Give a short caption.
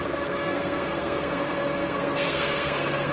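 Bullard vertical turret lathe running with a steady mechanical hum while its turret head is traversed up the column.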